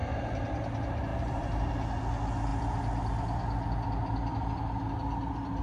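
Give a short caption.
Heavy vehicle engine running steadily at a road construction site.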